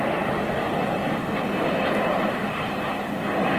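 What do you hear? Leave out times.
Airbus A350-1000 landing, the jet noise of its two Rolls-Royce Trent XWB turbofans a steady, even rush as it comes over the runway to touch down.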